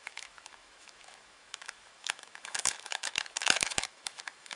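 A small bag of paper die-cuts being opened and handled, crinkling and rustling with quick crackles. The crackles are sparse at first and get much busier from about two seconds in.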